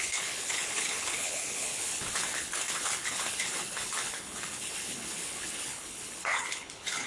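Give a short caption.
Aerosol spray-paint can hissing in long sprays, cutting out briefly a few times, with a sharp click just before the last pause.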